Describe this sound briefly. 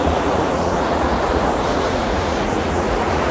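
Waterfall pouring into a rocky river, a steady rush of white water without pauses.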